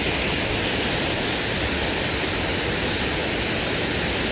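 Steady rush of river water spilling over a small concrete weir.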